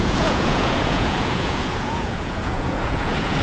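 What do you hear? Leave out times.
Steady wash of ocean surf on the beach, with wind blowing on the microphone.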